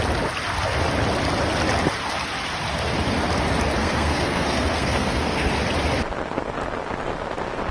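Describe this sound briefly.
Heavy rain pouring steadily onto flooded ground, a dense even hiss.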